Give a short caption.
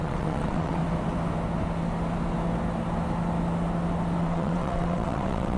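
Yamaha Tracer 900's three-cylinder engine with an Akrapovic exhaust under way at road speed inside a road tunnel, over wind rush.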